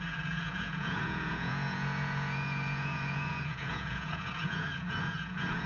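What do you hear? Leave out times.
Monster truck's supercharged V8 engine running hard through a run, revving up and dropping back again and again as the throttle is worked.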